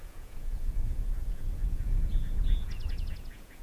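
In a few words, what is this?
bird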